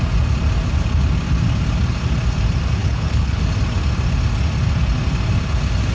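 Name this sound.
freight train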